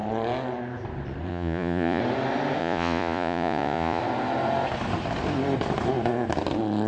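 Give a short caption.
Ford Fiesta Rally3 cars taking a tight corner one after another, their turbocharged three-cylinder engines revving hard. Each car's revs climb in steps through quick gear changes as it accelerates away.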